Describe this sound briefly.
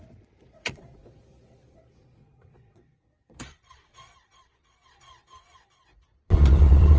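Honda UTV engine started in sub-zero cold.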